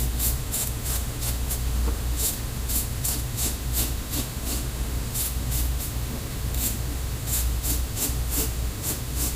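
Double-edge safety razor (Maggard V3 head) scraping through lathered stubble on the upper lip and cheek. The strokes are short and faint, a few a second, in runs with brief pauses.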